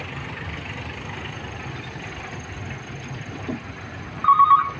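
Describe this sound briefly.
Small pickup truck engine running.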